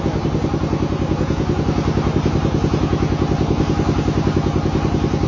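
An engine running steadily, with a rapid even pulse of about ten beats a second.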